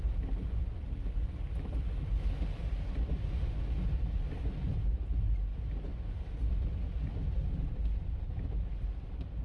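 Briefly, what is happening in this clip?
Heavy rain pelting a moving car, heard from inside the cabin, over a steady low rumble of the car and its tyres on the wet road.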